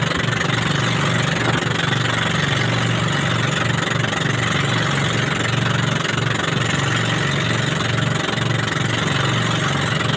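Motorized bangka's engine running steadily under way, with a steady rush of water and wind.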